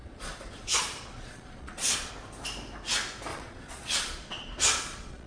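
A boxer's sharp hissing exhales, about one a second, as he throws punches and slips, ducks and turns under a swinging slip bag.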